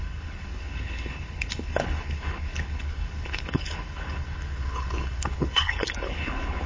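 Open phone line on hold: a steady low hum with scattered small clicks and taps, the sharpest about five and a half seconds in.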